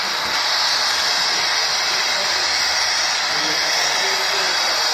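A steady hiss, with faint voices murmuring in the background.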